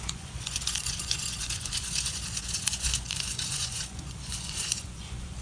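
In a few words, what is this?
potting soil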